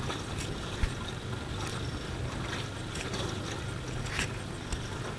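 Boat engine running slowly, a faint steady low hum, with a couple of light ticks.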